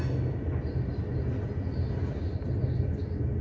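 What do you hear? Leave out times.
Intercity train running noise heard from inside a carriage as it slows into a station.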